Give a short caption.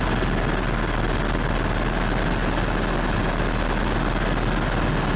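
Helicopter engine and rotor noise heard inside the cabin in flight: a loud, steady drone with a strong deep rumble underneath.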